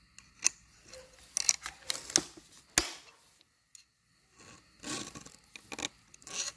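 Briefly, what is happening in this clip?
Round chainsaw file rasping across the cutter teeth of a saw chain, sharpening them to a thin edge.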